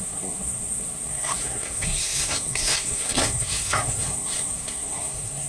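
A short run of quick scrapes and flicks, loudest about three and three and a half seconds in, as a paint-covered card is wiped off against a metal scraper. A faint steady high-pitched whine sits underneath.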